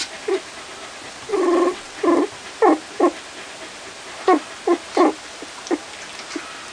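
A 12-day-old puppy giving about nine short, high squeaks and whimpers. The first, about one and a half seconds in, is the longest, and the rest are quick single yelps spaced out over the next few seconds.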